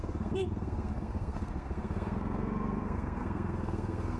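Motorcycle engine running steadily at low road speed, with a short click about half a second in.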